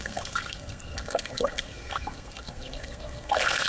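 Hands sloshing and groping for fish in shallow muddy water, with small drips and splashes throughout. A louder splash about three and a half seconds in.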